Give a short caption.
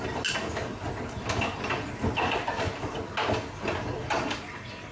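Bosch Serie 8 front-loading washing machine in its wash cycle, the drum turning.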